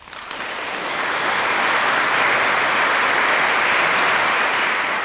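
Audience applauding: after about a second of hush, the clapping swells up quickly and holds steady, easing slightly near the end.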